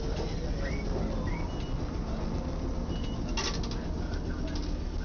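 Randen streetcar running along street track, heard from the driver's cab: a steady loud low rumble of the motors and wheels on the rails. Two short high squeals come about a half and one and a half seconds in, and a sharp clack about three and a half seconds in.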